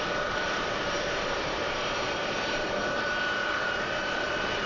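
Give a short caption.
Boeing C-17A Globemaster III's four Pratt & Whitney F117 turbofans running at taxi power.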